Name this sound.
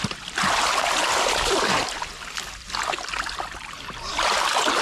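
water splash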